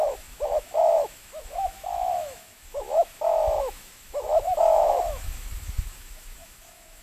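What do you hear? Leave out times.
Spotted dove cooing: a long run of repeated short coo notes in groups, with brief pauses between the groups.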